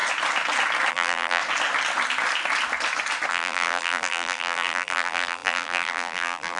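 Audience applauding, a dense, steady clapping that begins to taper off near the end.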